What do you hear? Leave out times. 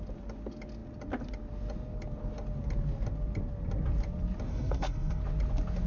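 Cabin sound of a Citroën Berlingo électrique creeping at low speed: a low rumble under a steady, slightly wavering electric whine from the drive.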